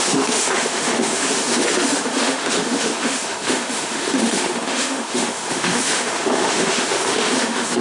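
Cardboard collector's box being worked out of its tight outer sleeve: a continuous dry rubbing and scraping of card against card, with scattered small taps and knocks and a few louder ones in the last three seconds.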